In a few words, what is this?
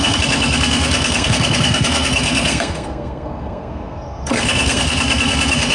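scooter starter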